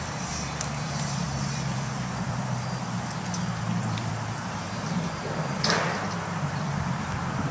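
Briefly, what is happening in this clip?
Outdoor roadside ambience.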